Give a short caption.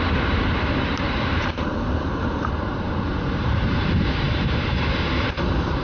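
Four-engine Boeing 747-400 jetliner landing and rolling out on the runway.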